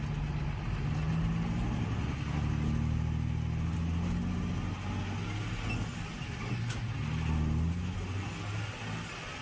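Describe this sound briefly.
Dump truck's diesel engine running on the road, towing a loaded-capable tag trailer.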